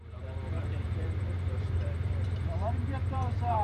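Steady low engine rumble that fades in quickly at the start, with a man's voice talking over it from about three seconds in.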